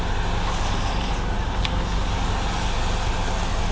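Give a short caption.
Cat 568 shovel logger's heavy diesel engine running steadily, with a few sharp knocks on top.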